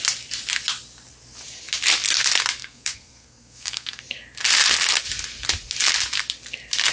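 Sealed plastic strip packets of diamond painting drills crinkling as they are handled, in irregular bursts of rustling with short pauses between them.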